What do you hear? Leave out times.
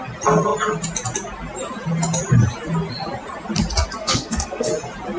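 Computer keyboard keystrokes, faint and in a few short scattered clusters, with pauses between.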